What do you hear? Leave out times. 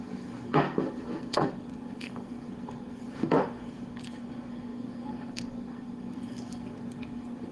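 Close-up eating sounds: quiet chewing of scrambled eggs and sausage.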